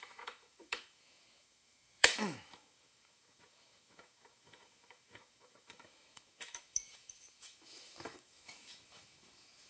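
Scattered light clicks and knocks of parts being handled and set down on a motorcycle, with one sharp, loud knock about two seconds in that trails off in a short downward-sliding tone.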